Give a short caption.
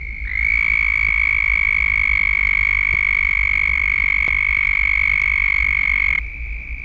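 Large breeding chorus of southern toads (Bufo terrestris), played back from a vinyl LP.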